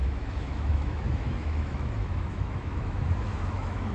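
Street ambience: a steady low rumble of wind buffeting the phone's microphone, mixed with city traffic.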